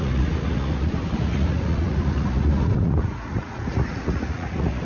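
Wind buffeting the microphone: a steady low rumble, with a louder gust about three seconds in.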